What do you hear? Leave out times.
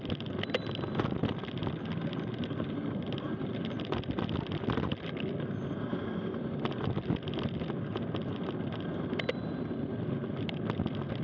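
Mountain bike coasting fast down a gravel and dirt forest road: steady tyre rumble over the loose surface.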